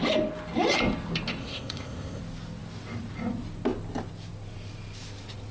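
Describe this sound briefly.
Ford Ranger brake rotor and hub handled and spun by hand on its wheel bearings.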